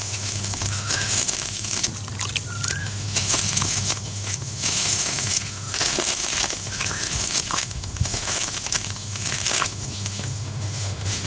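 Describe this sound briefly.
Hands squeezing and stirring wet charcoal ash slurry in a plastic basin: squelching, sloshing and fizzing of the wet ash in repeated surges, with small crackles.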